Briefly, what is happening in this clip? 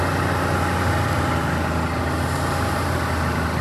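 Snowmobile engine running at a steady cruise with a constant high whine from the drive as it rides along a packed trail.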